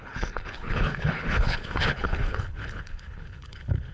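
Handling noise on an action camera: a gloved hand rubbing and knocking near the microphone, with a low rumble and irregular thumps that ease off toward the end.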